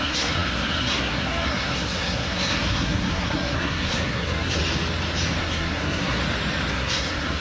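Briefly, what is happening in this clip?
Caterpillar 320C hydraulic excavator working in mud: its diesel engine running steadily under digging load.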